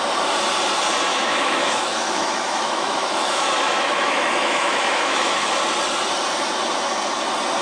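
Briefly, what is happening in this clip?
Handheld propane torch burning steadily, heating a tight-fitting stainless steel sleeve so it expands enough to go onto a washer shaft.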